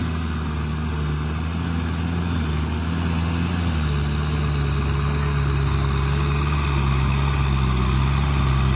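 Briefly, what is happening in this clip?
Kubota M6040SU tractor's four-cylinder diesel engine running under load while its rotavator churns wet mud.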